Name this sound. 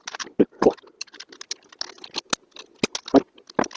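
airsoft cartridge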